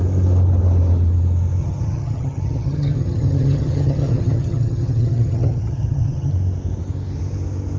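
Massey Ferguson 385 tractor's diesel engine running steadily under load, driving a wheat thresher, with a constant low drone.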